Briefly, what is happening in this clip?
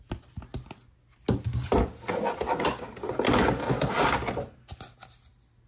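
Toy packaging being handled and opened: crackling, tearing and tapping of plastic and cardboard. It comes in four bursts of handling with quieter pauses between.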